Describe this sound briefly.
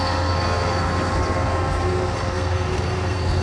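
Kuranda Scenic Railway passenger train running steadily around a curve, heard from inside a carriage: a constant rumble of wheels on track. A high-pitched squeal from the wheels on the curve comes and goes several times.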